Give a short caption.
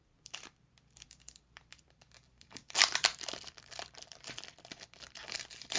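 Foil Pokémon booster pack wrapper being torn open and crinkled by hand: an irregular run of crinkles and crackles.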